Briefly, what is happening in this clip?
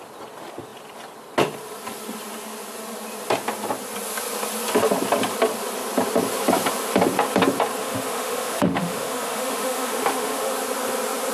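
A honey bee swarm being banged loose from a plastic bee-vacuum bucket and tipped into a wooden swarm box.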